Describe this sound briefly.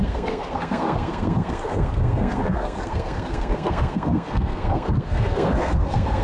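Wind buffeting the microphone, a fluctuating rumble over the wash of small waves against a rock wall.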